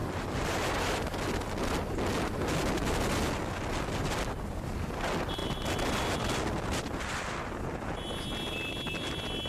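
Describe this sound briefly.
Wind buffeting the microphone on a moving motorcycle, over the bike's engine and road noise in city traffic.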